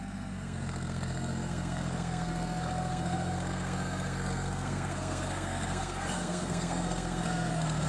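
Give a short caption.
John Deere tractor's diesel engine running under load as the tractor drives through soft paddy-field mud.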